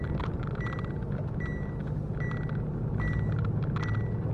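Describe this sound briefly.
Truck engine running at low speed, heard from inside the cab.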